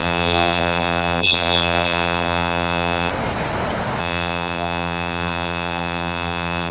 Le Plateau-Mont-Royal, Montreal, QC, Canada - AMB CityPark Day Seagull People
Park Lafontaine
Recorded with a pair of DPA 4060. AB Setup.
10 September 2016, 17:00